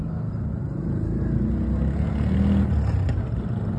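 Small engine of a tuk-tuk (auto-rickshaw) running as it drives along the street, growing louder to a peak about two and a half seconds in, then easing off.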